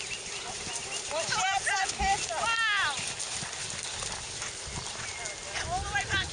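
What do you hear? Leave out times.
Wind buffeting the microphone in gusts.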